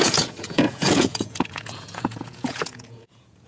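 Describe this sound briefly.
Hands rummaging through a pile of junk: paper, cardboard and plastic rustling and crinkling in irregular bursts, with clicks and knocks of objects being shifted.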